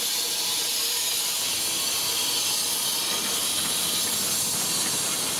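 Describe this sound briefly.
Small tank steam locomotive hissing steam steadily.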